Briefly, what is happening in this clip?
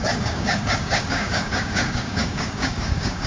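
Steam locomotive pulling a passenger train out of a station.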